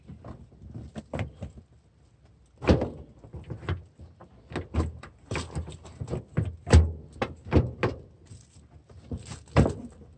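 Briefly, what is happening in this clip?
Irregular clicks, knocks and rattles of hands handling plastic parts and a wiring harness with its rubber boot in a car's engine bay.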